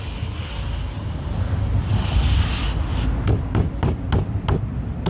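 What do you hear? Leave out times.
Hand patting and rubbing carpet down onto a wooden board freshly glued with contact cement.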